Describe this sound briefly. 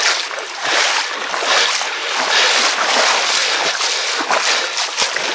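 Uneven splashing and sloshing of water, with many short sharp splashes, as a big hooked common carp struggles near the surface on a hand line close to the bank.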